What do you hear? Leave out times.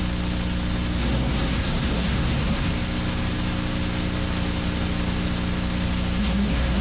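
Steady hiss with a low electrical hum and faint steady whine tones, unchanging throughout: the noise floor of a silent home movie's transfer, with no recorded sound of its own.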